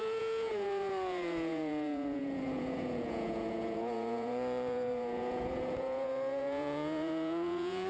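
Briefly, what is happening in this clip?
Racing superbike engine heard from onboard the bike, its revs climbing steadily in each gear and dropping sharply at gear changes and on braking into corners, several times over, with patches of rushing noise.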